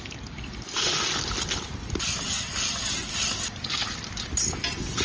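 Water sloshing and cowpeas rattling in a steel bowl as the beans are washed and scooped by hand, with wind buffeting the microphone and a couple of short knocks near the end.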